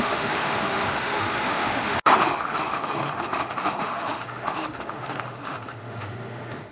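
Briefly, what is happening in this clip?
Countertop blender running steadily, its blades puréeing a thick tomato sauce in the jar.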